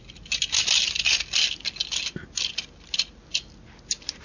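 Hard plastic Mini-Pla toy vehicles (Engine Gunpherd and Engine Carrigator) clicking and rattling in the hands as the small car is seated onto the back of the larger carrier. It is a quick run of light taps and clatters, busiest about half a second in.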